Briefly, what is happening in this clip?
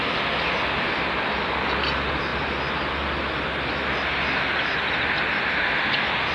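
Steady rushing running noise of a train on the move, heard from on board, with a few faint clicks.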